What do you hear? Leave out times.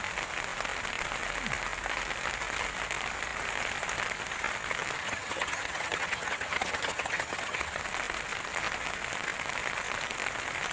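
Light rain falling steadily, a faint even hiss with scattered small drip ticks.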